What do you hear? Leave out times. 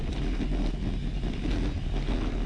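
Wind buffeting a rider-mounted camera microphone, with a steady low rumble and irregular small knocks and rattles from a mountain bike riding over a trail.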